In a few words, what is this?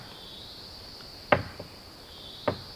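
pole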